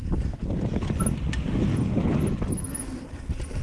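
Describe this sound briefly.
Mountain bike riding fast down a dirt trail: a steady rumble of the tyres rolling over dirt, with the bike's chain and parts rattling and clicking throughout.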